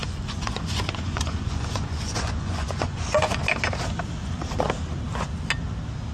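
Scattered light clicks and rustles of parts being unpacked, as a black plastic handle is pulled from its cardboard sleeve. A few sharper clicks come a little past two and a half seconds in, over a steady low rumble.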